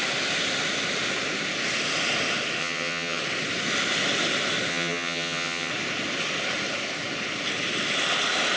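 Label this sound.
waves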